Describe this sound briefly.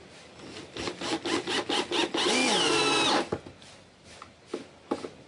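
Cordless drill-driver driving screws into pine boards: four separate runs of the motor whine, some led in by a few short trigger pulses, with clicks and knocks of handling between them.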